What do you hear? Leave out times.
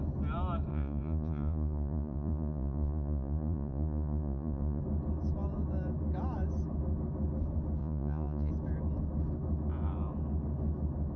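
Loud, steady low drone of a car cabin on the move: engine and road noise heard from inside the vehicle.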